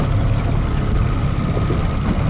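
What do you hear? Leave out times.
Fishing boat's motor running at trolling speed, a steady low drone with water and wind noise over it.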